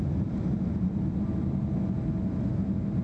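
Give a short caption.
Boeing 777-300ER cabin noise heard from a seat over the wing on approach with flaps extended: a steady, loud rush of airflow and engine hum.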